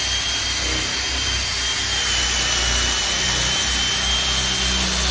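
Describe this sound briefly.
Cordless drill turning a hole saw steadily through a wooden door, its motor giving a steady high whine over the grinding of the cut. The saw is pressed only lightly, so that the door won't swing, which keeps the cut slow.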